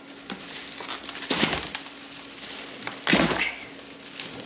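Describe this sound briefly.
Thin plastic shopping bag rustling and crinkling in several short bursts as it is handled and its knotted top is picked at, over a faint steady hum.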